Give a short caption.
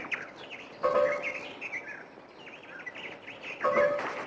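Birds chirping and twittering in many quick calls.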